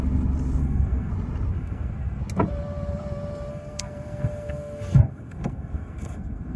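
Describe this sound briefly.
Car cabin noise: a steady low engine and road rumble.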